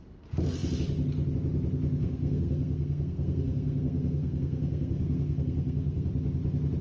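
Suzuki Satria FU 150's single-cylinder four-stroke engine starting about half a second in through an aftermarket Arrow Trophy titanium exhaust, then idling steadily with a rapid even pulse while it warms up from cold.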